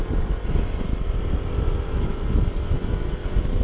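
Wind buffeting the microphone with a heavy rumble, over the steady drone of a Honda PCX125 scooter's single-cylinder engine at cruising speed.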